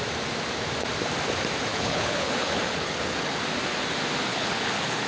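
Steady rushing of floodwater, with one sharp click about a second in.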